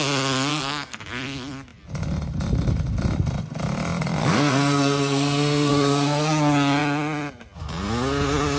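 Honda CR500 single-cylinder two-stroke dirt bike engine revving hard in sand. The pitch wavers, then sweeps up and holds at high revs. It breaks off abruptly twice, and a stretch of rushing noise without the engine tone comes about a third of the way in.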